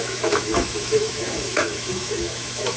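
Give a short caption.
Metal kitchen tongs clicking and knocking against a plate as fried chicken pieces are set down.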